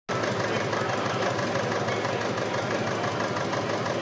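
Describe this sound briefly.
Stationary engines running with a steady mechanical clatter, heard as a run of short clips. Each clip is cut off by a brief gap of silence.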